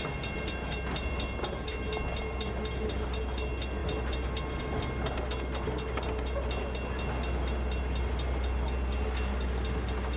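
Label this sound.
steam train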